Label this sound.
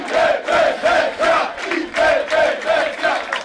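crowd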